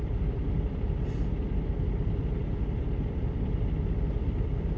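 Semi-truck's diesel engine idling, a steady low rumble heard from inside the cab, with a brief faint hiss about a second in.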